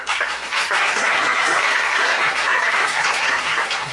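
Audience applauding: many hands clapping together, swelling within the first second and tapering off near the end.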